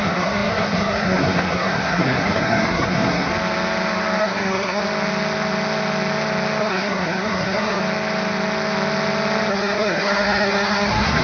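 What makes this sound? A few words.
RC aircraft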